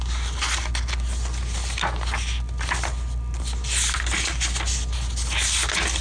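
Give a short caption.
Paper pages and tucked tags of a handmade junk journal being turned and handled: soft rustling and crinkling with light taps.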